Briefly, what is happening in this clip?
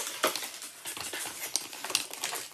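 Gift-wrapped presents rustling and knocking as they are packed into a cardboard box.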